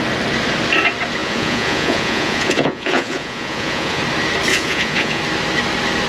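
Steady hum of shop background noise, with a few brief metallic clicks of hand tools on the car about a half, two and a half and four and a half seconds in.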